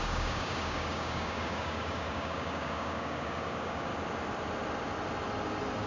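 Large multi-cylinder diesel engine of a generating set running with a steady, even noise.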